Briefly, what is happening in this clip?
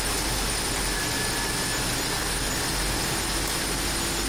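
Scania Citywide city bus heard from the driver's seat on the move.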